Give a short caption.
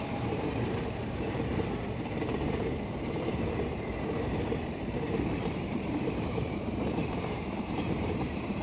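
Passenger train's coaches running past close by on the adjacent track.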